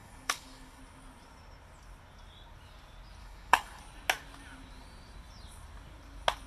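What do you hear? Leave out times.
Baseballs smacking into leather gloves during a game of catch: six sharp pops in three pairs.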